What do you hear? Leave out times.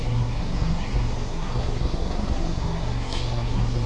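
Forest ambience: a few brief, high, downward-sweeping bird chirps, about three.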